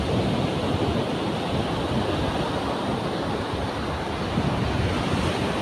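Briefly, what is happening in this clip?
Rough surf breaking and washing on a sandy beach, a steady, unbroken rush of noise, with wind buffeting the microphone.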